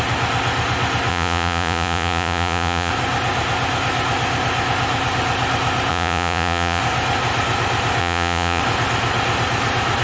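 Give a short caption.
Freightliner Columbia semi truck's diesel engine idling steadily during an injector and cylinder test, with an even, unbroken beat: the cylinders are firing well.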